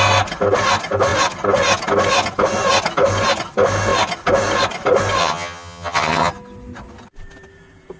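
Electric motor and hydraulic pump of a log-splitter forging press running under load as the ram presses a hot billet, pulsing evenly about twice a second. It cuts off about six and a half seconds in.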